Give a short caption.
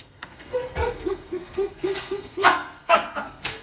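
Plastic cat flap knocking and clacking as cats push through it.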